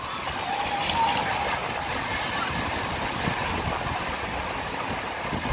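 Surf breaking and washing up a sandy beach in a rough, wind-driven sea: a steady rushing wash with wind rumbling on the microphone.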